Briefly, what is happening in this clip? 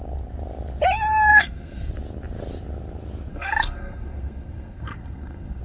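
Kitten purring steadily right at the microphone, with three short high meows.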